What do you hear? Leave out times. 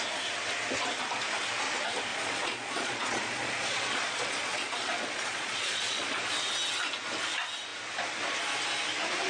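Automatic switch assembly machine running: a constant rapid clatter of clicks and knocks from its pneumatic cylinders and indexing mechanisms, with repeated bursts of compressed-air hiss.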